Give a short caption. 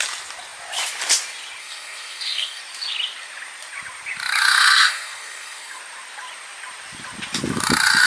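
A bird-call speaker playing a lure of green pigeon (punai) calls.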